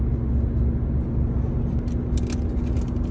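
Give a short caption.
Steady low rumble of road and engine noise inside a car's cabin while driving at highway speed.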